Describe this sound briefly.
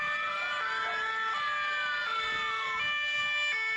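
Several emergency-vehicle sirens sounding at once as ambulances drive off on priority run.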